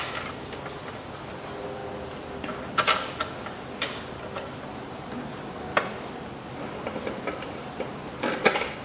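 Metal parts and tools being handled in a car's engine bay: scattered sharp clicks and clinks, about half a dozen spread unevenly, some ringing briefly. The loudest comes near the end.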